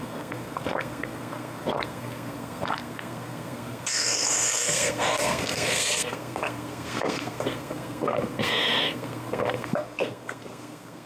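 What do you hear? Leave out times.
A person sniffing and breathing hard through the mouth against the burn of extremely hot chili peanuts, with scattered small clicks and taps of handling.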